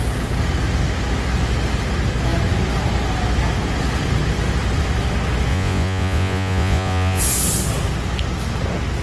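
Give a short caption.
Tyre-shop machinery humming steadily.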